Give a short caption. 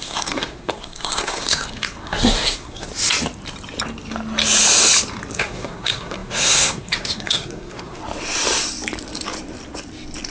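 Crunchy bites and chewing of fried chicken and other food: a string of sharp, irregular crunches.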